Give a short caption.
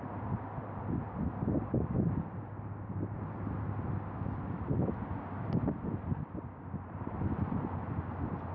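Wind buffeting the phone's microphone in irregular gusts, over a steady low rumble.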